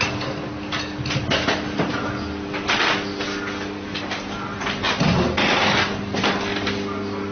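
An African grey parrot and a kitten scuffling: scattered taps and scratches of claws and beak, with two short louder rustling bursts about two and a half and five and a half seconds in. A steady low hum runs underneath.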